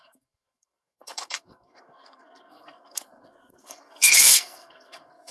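Sharp metal clanks from steel tools being handled at a lathe, the loudest a brief clatter about three and a half seconds in and another clank just before the end, over a faint steady hum.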